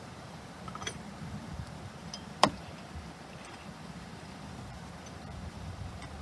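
Metal coffee gear being handled and set down: a few light clicks about half a second in, then one sharp metallic clink just under two and a half seconds in, with faint ticks after, over a steady background hiss.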